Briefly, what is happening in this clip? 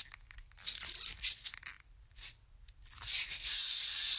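Wind-up toy: a dozen or so short rasping turns as the key is wound.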